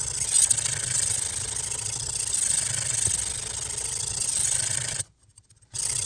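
Diamond whetstone on a guided-rod knife sharpener stroked along the steel edge of a chef's knife, a continuous rasping scrape that swells with each stroke. It stops briefly about four and a half seconds in, then resumes.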